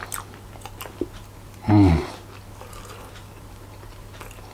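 A man chewing a mouthful of beef curry with his mouth closed, with faint, scattered wet mouth clicks. About two seconds in he gives one short "mmm" hum.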